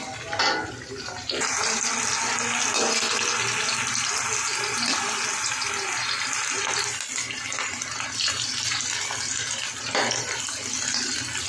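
Green capsicum and onion pieces sizzling in hot oil in a metal wok, stirred with a slotted metal spatula that scrapes and clicks against the pan. The sizzle is weaker at first, then becomes louder and steady about one and a half seconds in, with scattered spatula clicks throughout.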